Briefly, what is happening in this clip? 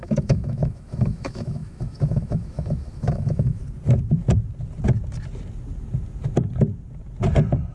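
Irregular plastic knocks, bumps and scraping as hands push and work a replacement heater blower motor up into its plastic housing under a Jeep TJ's dashboard.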